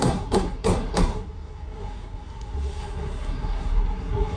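A hand knocking on a Jeep Renegade's rear license plate, about three sharp knocks a second, stopping about one and a half seconds in. The plate is being tested for rattle after being packed with rubber to stop it vibrating.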